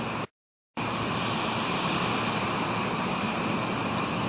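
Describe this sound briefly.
Steady rush of wind and ocean surf on an outdoor nest-camera microphone, with no calls.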